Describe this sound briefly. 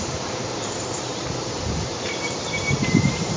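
Outdoor summer ambience: a steady high hum of insects with short bird chirps now and then. A few low thumps.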